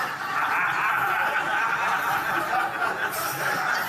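Congregation laughing: many people chuckling together at once.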